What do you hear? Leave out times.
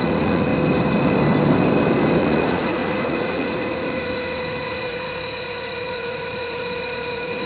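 RC helicopter's motor and rotors whining at a steady, unchanging pitch, heard from a camera mounted on the helicopter.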